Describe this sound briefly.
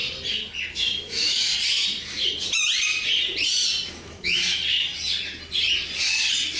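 Many caged canaries and other small finches chirping and twittering continuously.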